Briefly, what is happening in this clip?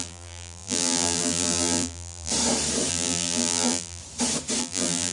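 Compressed-air paint spray gun hissing in on-and-off bursts as the trigger is pulled and released, with a few longer pauses.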